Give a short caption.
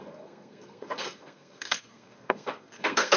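Workshop handling noise.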